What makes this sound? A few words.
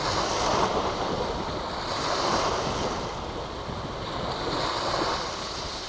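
sea waves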